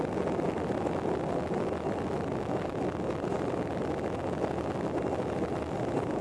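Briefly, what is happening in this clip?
Jet airliner's engines at takeoff and climb power heard from inside the passenger cabin: a steady, even noise with a faint steady hum in it.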